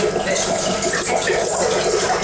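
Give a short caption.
Aquarium water splashing and bubbling steadily, with many small crackling drips and pops.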